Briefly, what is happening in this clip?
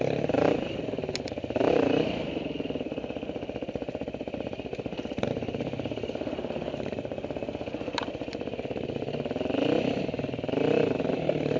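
Dirt bike engine ridden on a rough trail, its revs rising and falling constantly with the throttle.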